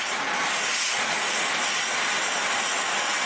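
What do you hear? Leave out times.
Oxy-fuel cutting torch hissing steadily as its flame heats and cuts a worn roller bearing off a compressor crankshaft.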